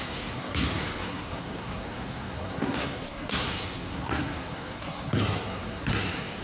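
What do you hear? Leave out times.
A basketball bouncing and being caught on a hardwood gym floor: about seven sharp thuds that echo in the hall.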